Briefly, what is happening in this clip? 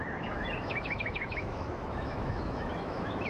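Birds calling over a steady rushing background noise. The calls come as rising whistles and quick runs of short notes, repeated throughout.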